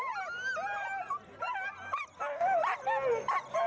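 Several harnessed sled dogs yelping and whining at once: overlapping high cries that slide up and down in pitch.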